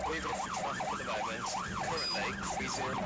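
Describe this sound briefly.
Police car siren on a fast up-and-down yelp, heard from inside a car over a steady engine and road hum.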